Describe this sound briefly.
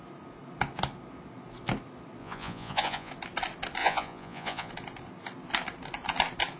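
Skewb puzzle being turned fast by hand in bursts of plastic clicking during a speedsolve.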